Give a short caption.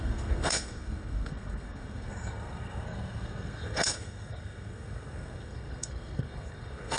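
Golf club striking a ball on a driving range.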